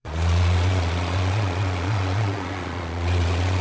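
Truck engine running steadily with a deep, even hum. It starts just after a brief silence and dips a little in loudness for under a second past the middle.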